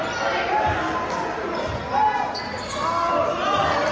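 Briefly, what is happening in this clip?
Basketball bouncing on a hardwood gym floor, several separate thuds.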